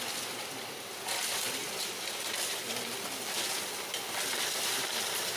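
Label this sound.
leaf rustling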